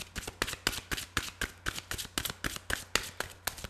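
Tarot cards being shuffled by hand: a quick, steady patter of card slaps, several a second.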